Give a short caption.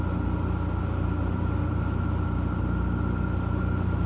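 Light single-engine airplane's piston engine and propeller droning steadily, heard inside the cabin.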